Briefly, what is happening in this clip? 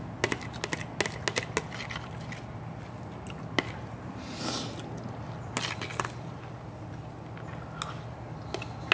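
Metal spoon tapping and scraping on a plastic plate while the last rice is scooped up.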